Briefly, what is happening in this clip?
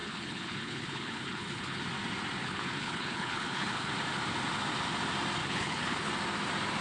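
John Deere 6215R tractor running steadily under load as it pulls an Allen C-D 5000 disc seed drill through soil during sowing.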